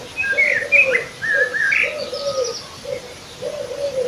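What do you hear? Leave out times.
Birds calling.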